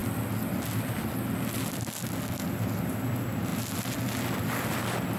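Steady low background hum, with a few soft short taps of a fingertip on a tablet touchscreen during typing.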